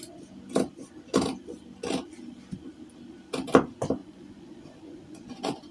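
Large fabric scissors snipping through folded black fabric: a string of short, crisp cuts about a second apart, with two close together about three and a half seconds in.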